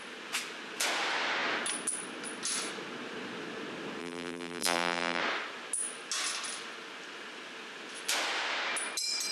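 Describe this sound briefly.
M1 Garand rifle in .30-06 fired in a string of shots, each echoing in an indoor range.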